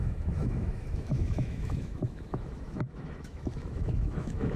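Wind rumbling on the microphone, with scattered light knocks and clicks from handling the rod and camera; one sharper click about three seconds in.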